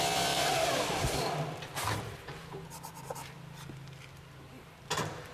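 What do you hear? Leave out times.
A motor whines steadily.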